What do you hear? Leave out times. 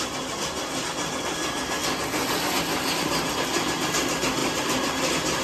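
An engine running steadily with a low hum, slowly getting louder.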